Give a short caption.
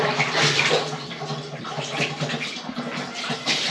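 Shower water running and splashing as a long-haired cat is bathed, the flow surging unevenly.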